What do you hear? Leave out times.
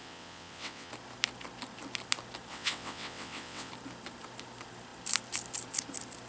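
Guinea pig chewing a strawberry, its bites and chews making quick runs of small wet clicks with short pauses between.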